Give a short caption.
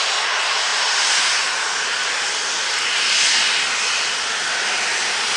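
Boeing 737-800's CFM56-7 turbofan engines whining at taxi power, growing louder as the airliner taxis closer.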